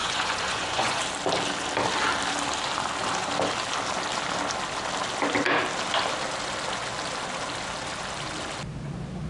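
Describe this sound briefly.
Orecchiette and turnip greens sizzling in a frying pan as a wooden spoon stirs them, with scattered sharp knocks of the spoon against the pan.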